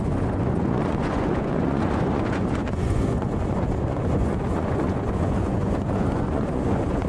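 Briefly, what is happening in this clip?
Riding a small motorcycle at steady speed: wind rushing over the microphone along with the engine running evenly.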